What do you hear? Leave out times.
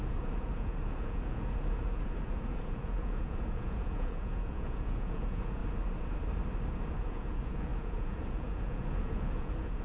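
A car travelling at freeway speed: a steady rumble of tyre, road and wind noise, heaviest in the low end, with a faint constant hum on top and no change in pace.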